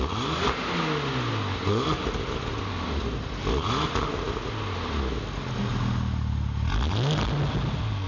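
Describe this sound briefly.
Porsche Panamera 4's twin-turbo V6, breathing through an aftermarket Armytrix valved exhaust, revved repeatedly while standing still.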